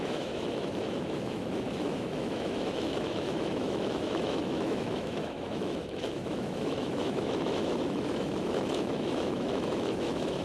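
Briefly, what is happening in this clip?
Steady rushing noise of a mountain bike ride heard on a helmet camera: wind buffeting the microphone and knobby tyres rolling over a dirt and sand track.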